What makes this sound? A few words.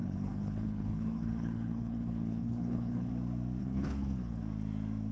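UTV engine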